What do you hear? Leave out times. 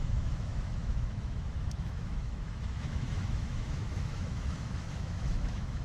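Wind buffeting the microphone over waves washing across a rocky reef shore.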